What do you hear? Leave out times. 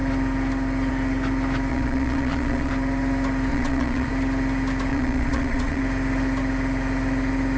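Tow truck engine and hydraulic winch running under load, pulling a car out of a ditch.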